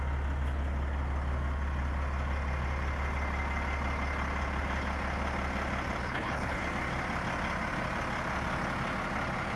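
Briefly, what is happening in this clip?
Peterbilt 379 day cab's heavy diesel engine idling steadily, a constant low rumble with no revving.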